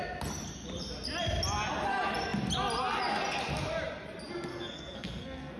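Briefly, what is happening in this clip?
Indoor volleyball game in a gymnasium: players' shouts and calls mixed with the thuds of the ball being struck and bouncing on the hardwood floor.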